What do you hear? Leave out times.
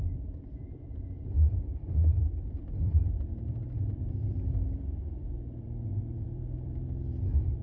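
A Jeep Gladiator's engine running with a low rumble, heard from inside its cab.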